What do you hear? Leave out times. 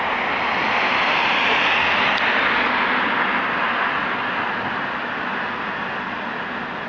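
Nuremberg U-Bahn train running past on the elevated track.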